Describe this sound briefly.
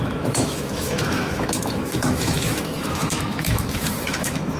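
Handling noise from a home-made antenna mast being assembled by hand: irregular clicks, knocks and rubbing of metal and plastic pole sections and a clamp.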